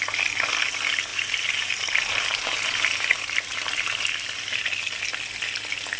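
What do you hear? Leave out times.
Skin-on salmon cubes shallow-frying in hot oil in a pan: a steady crackling sizzle with many small pops.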